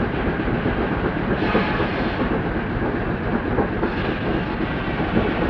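Steam-powered mill machinery running: a steady, dense mechanical noise that stays at an even level, brightening briefly twice.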